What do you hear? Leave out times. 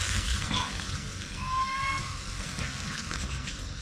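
Dry rotted leaves and compost rustling and crackling as bare hands rake through and sort a heap of leaf mould.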